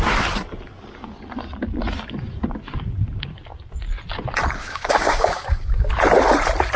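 Water splashing in several bursts as a hooked trout thrashes at the surface while it is fought and landed; the splashes are strongest in the last couple of seconds.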